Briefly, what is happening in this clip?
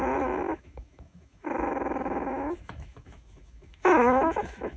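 Newborn golden retriever puppies whimpering and squeaking in their sleep. A quick run of short squeaks comes first.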